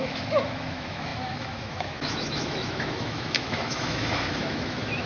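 Canal water splashing and rushing steadily around a wading Asian elephant as it pushes under a concrete culvert. Brief voices near the start, and a single sharp click about three and a half seconds in.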